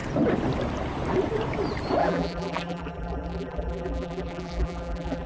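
Water splashing and lapping around a wooden dugout canoe being poled along a calm river, with a few soft splashes in the first half.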